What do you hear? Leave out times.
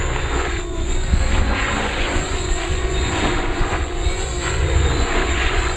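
Compass 6HV electric radio-control helicopter in flight.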